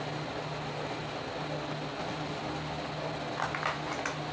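Steady low hum of room noise, then from about three and a half seconds in, a few quick sharp crinkles and clicks of clear plastic packaging handled close to the microphone.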